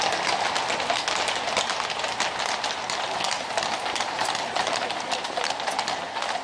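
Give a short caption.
Hooves of several ridden horses clip-clopping on brick paving: many quick, irregular hoof strikes over a steady background noise.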